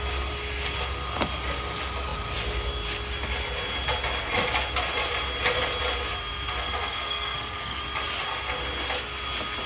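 Cordless drill spinning a flexible rotary brush rod inside a fully blocked dryer vent duct: a steady motor whine with a low rumble, broken by irregular clicks and knocks of the rod against the duct and vent hood as it breaks up packed lint.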